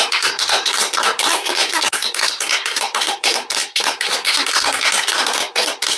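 Applause: many people clapping together, dense and steady.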